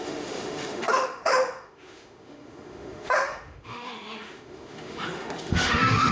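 Dogs in rough play: three short, sharp barks about a second, a second and a half, and three seconds in, then a louder stretch of play growling and scuffling near the end.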